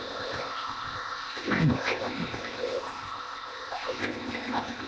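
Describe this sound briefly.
Water running from a bathroom sink tap, with irregular splashes as a face is rinsed by hand: the warm-water rinse after a wet shave.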